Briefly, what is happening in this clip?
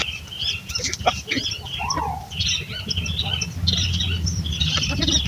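Birds chirping intermittently in the surrounding trees, many short high calls scattered through, over a low, uneven rumble.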